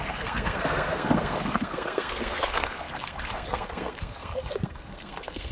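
Sea water sloshing and splashing against shoreline rocks, with many small irregular splashes and drips.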